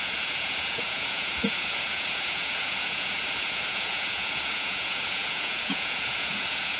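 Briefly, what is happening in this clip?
Steady hiss of recording noise with a few soft, low thumps scattered through it.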